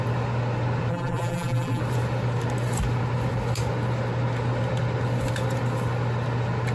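Steady low hum with two short clicks a little past the middle, the second sharper and louder. The clicks are the Zeus E2 gaming mouse's buttons being pressed as a right-click menu opens.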